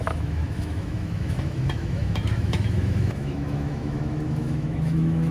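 A motor vehicle's engine running amid road traffic, with a few sharp clicks in the first three seconds.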